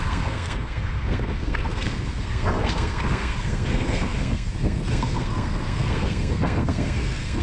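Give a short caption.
Wind rushing over a handlebar-mounted camera's microphone as a mountain bike rides a dirt singletrack, with heavy rumble from the tyres on the dirt and many small clicks and knocks as the bike rattles over the rough ground.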